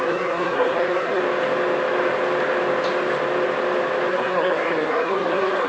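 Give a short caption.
A steady background hum with a constant hiss. One tone holds steady while a lower one pulses on and off.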